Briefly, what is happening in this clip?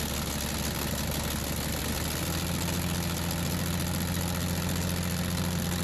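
Rolls-Royce Merlin V12 aero engine of a vintage hydroplane running on short open stub exhaust pipes, still warming up after a cold start.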